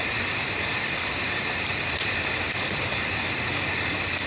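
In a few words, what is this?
crickets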